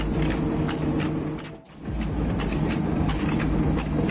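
Belt-driven rice-cleaning sieve machinery running: a steady low motor hum with constant rattling ticks. The noise dips briefly just before two seconds in, then carries on.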